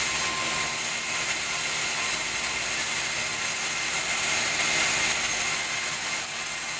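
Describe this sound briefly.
Large vertical band saw running steadily as it rips a durian log lengthwise into boards: a loud, continuous mechanical noise with a steady high tone.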